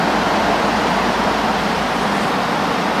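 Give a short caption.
Steady, unbroken engine drone from a towboat pushing loaded barges up the river.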